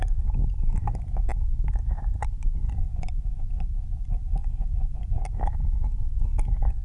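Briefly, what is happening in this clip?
Ear-licking ASMR mouth sounds close to a binaural microphone: wet licks, tongue clicks and smacks following one another irregularly, over a steady low rumble.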